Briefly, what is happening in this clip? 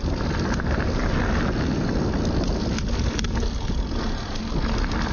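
Wind rushing over a helmet- or body-mounted action camera while a full-suspension mountain bike descends a dirt trail, with tyres rolling over the ground and scattered clicks and rattles from the bike.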